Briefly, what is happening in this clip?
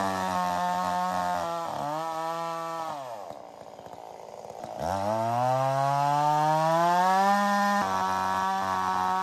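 Stihl 044 two-stroke chainsaw working hard in the cut with a rough, noisy sound.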